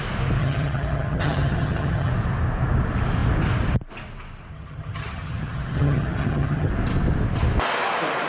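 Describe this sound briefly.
Ice rink sound during a hockey game: a steady rumbling noise with scattered knocks and scrapes of skates, sticks and puck.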